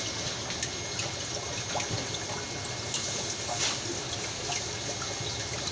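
Fish tank water bubbling and trickling from its aeration and filter, with small splashes and drips.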